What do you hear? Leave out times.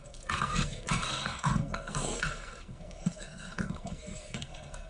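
Children chewing and eating noodles, with a spoon and fork clicking against a ceramic plate.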